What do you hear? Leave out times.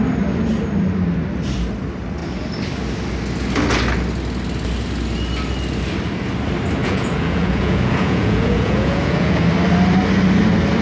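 Cabin sound of a 1993 Sanos S215 city bus with a MAN D2866UH six-cylinder diesel and ZF Ecomat automatic.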